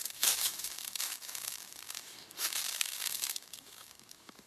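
Footsteps crunching through dry fallen leaves in a few uneven bursts of crackling, dying away near the end.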